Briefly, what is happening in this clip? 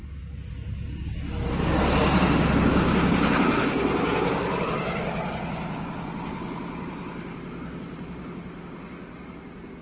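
A train passing close by.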